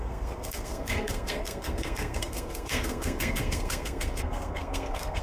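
Handling noise: a run of small clicks and rubs as a gloved hand turns an old wooden tool handle with a rusty iron ferrule and shank. There is one sharper click about two and a half seconds in, and the clicks come thicker after it.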